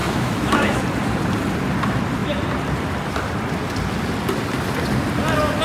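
Canoe polo players shouting across the water: a short call about a second in and a louder, rising call near the end, over a steady rushing background noise.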